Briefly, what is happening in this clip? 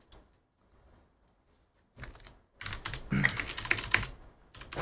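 Typing on a computer keyboard.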